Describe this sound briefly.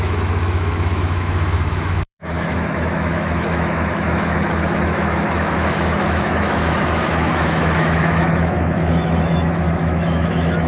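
Small rice combine harvester's diesel engine running steadily under load while it cuts standing paddy.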